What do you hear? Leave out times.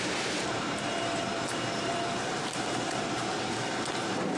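Steady room noise of a food factory, ventilation and machinery running.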